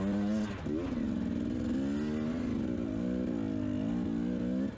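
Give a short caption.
Two-stroke 250 cc enduro motorcycle engine (2017 Husqvarna TE 250) revving up and down repeatedly under load on a steep, rough dirt climb, its pitch rising and falling with the throttle.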